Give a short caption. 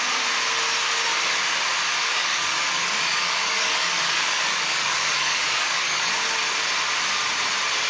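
A long-reach electric wall sander with its dust-extraction hose runs steadily while its pad is pressed to a plastered wall.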